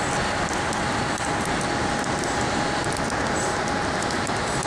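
Steady rush of wind and breaking surf on an open beach, with a few faint scattered clicks and a faint steady hum in the background.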